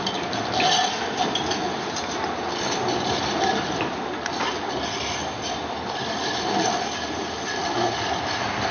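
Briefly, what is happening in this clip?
Electric city trams on street track.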